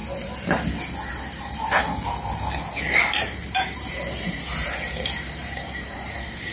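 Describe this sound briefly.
Battered okra pieces deep-frying in oil in a small clay pot: a faint, steady sizzle.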